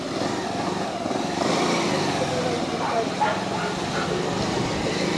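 Motorcycle engine running at low speed, under steady rushing noise from the ride.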